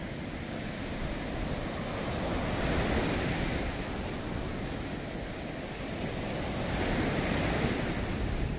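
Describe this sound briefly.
Surf on a sandy beach: waves breaking and washing up over the sand.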